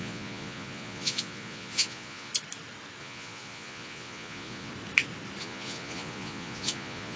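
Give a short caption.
Scallops steaming in their shells in a pan, under a steady low rushing noise.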